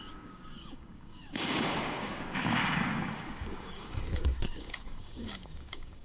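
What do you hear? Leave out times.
Hunting rifle shots at running wild boar.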